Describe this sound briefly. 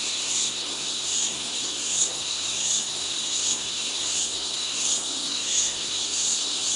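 Insects calling: a steady high buzz.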